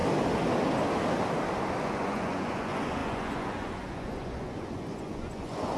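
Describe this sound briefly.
Ocean surf.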